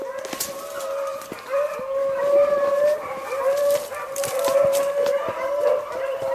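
Beagles baying as they run a rabbit: a continuous string of short, overlapping hound bawls from more than one dog.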